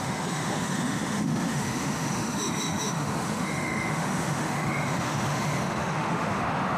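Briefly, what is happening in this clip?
Furibee H801 mini quadcopter flying outdoors.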